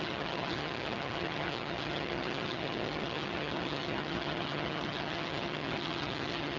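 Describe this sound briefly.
A vehicle's engine running at a steady, unchanging speed: a constant droning hum over an even rushing noise, with no revving or passing.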